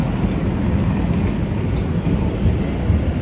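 Steady low rumble of city street ambience, mostly traffic noise, with no single vehicle passing.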